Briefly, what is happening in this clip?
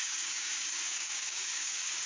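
Running noise of a TOMIX N-scale model train passing on the track.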